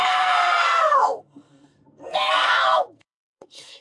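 A woman screaming in the back seat of a police car: one long scream that breaks off about one and a half seconds in, then a second, shorter scream after a short pause.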